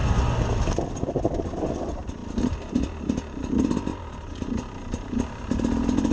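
Sherco SE 300 two-stroke single-cylinder enduro engine under a rider on a rocky trail. It runs steadily, drops back about a second in and then comes in short blips of throttle, and pulls steadily again about five and a half seconds in. Scattered clicks and knocks come from stones and the chassis.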